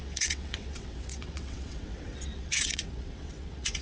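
Small glass ginkgo beads clicking and rattling as they are fiddled back into a small plastic bead container: a few faint separate clicks, with a slightly longer rattle a little under three seconds in.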